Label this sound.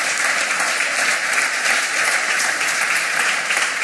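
applause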